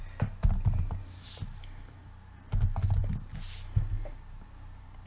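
Typing on a computer keyboard: short bursts of quick keystrokes, then a single separate click near the end.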